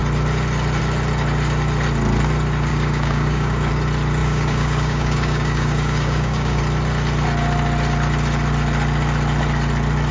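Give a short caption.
Dirty Hand Tools hydraulic log splitter's small gas engine running steadily while splitting firewood, with two short knocks from the wood under the ram.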